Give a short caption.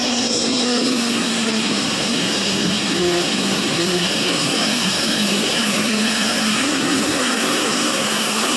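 Case IH heavy super stock pulling tractor's turbocharged diesel engine at full throttle on a pull.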